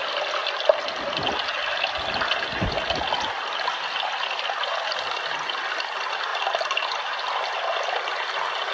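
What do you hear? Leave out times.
Water trickling and running steadily inside a limestone cave, an even splashing hiss with no pauses.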